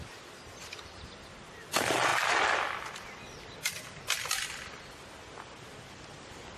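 A single shot from a Dreyse needle gun about one and a half seconds in, its report trailing off in an echo lasting nearly a second. About two seconds later come three sharp metallic clicks as the rifle is handled to reload.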